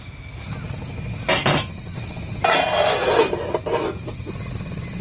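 Stainless steel cookware clanking on a camp gas burner's metal grate, then a lid scraping as it is slid onto a stainless steel steamer pot, with a couple of light clinks after it. A steady low hum runs underneath.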